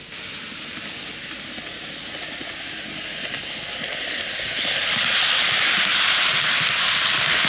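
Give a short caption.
TOMIX N-gauge model of the Kintetsu 80000 series Hinotori, a six-car set, running on its track.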